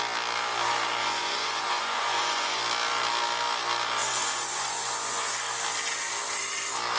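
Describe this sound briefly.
Bench belt grinder running with a steady motor hum while a hand-forged steel awl-chisel is ground on its belt. The grinding hiss swells and drops several times as the steel is pressed to the belt and eased off.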